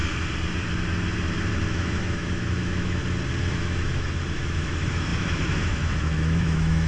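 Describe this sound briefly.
Motorcycle engine running steadily while riding, the note shifting a little with speed, under a steady rush of wind and road noise from the moving bike, with other motorcycles in the column close by.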